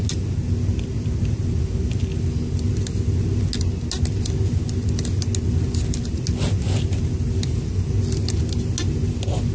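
Scattered light clicks and taps of fingers and rubber loom bands against the plastic pins of a Rainbow Loom as bands are stretched across it, with a few sharper snaps, over a steady low hum.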